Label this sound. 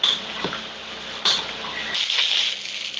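plastic bag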